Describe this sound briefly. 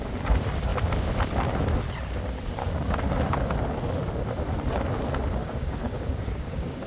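Steady low rumble of a tour boat under way, with wind buffeting the microphone and water rushing past the hull.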